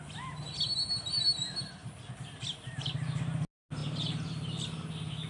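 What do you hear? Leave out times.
House sparrows chirping.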